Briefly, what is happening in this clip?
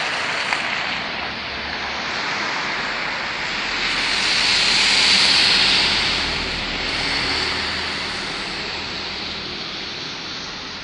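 Street traffic on a wet road.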